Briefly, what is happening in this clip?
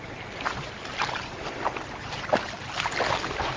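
Shallow sea water lapping and splashing around the wader.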